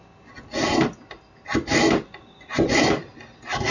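Kitchen knife slicing a carrot into thin strips on a wooden cutting board: four slow cuts, about one a second.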